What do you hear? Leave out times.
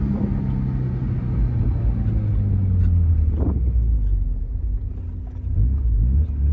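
Tofaş Doğan SLX's four-cylinder engine, through an aftermarket Varex exhaust, heard from inside the cabin as the car accelerates.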